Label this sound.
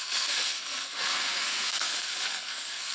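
wood shavings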